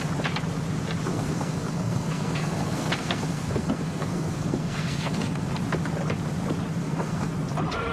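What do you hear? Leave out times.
Motorboat engine running steadily under a haze of water and wind noise, with scattered splashes.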